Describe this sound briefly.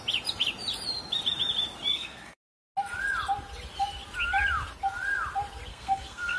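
Birds chirping and singing: high rapid twittering and a run of about six short rising-and-falling whistles over a string of quick lower notes.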